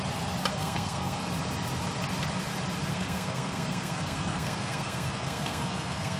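Lángos dough deep-frying in hot oil in a pan: a steady sizzle over a steady low hum, with a light click a little under a second in.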